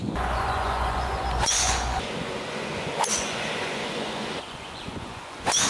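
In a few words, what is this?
golf shot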